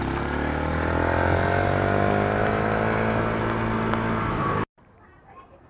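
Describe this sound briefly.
Motorcycle engine pulling under acceleration.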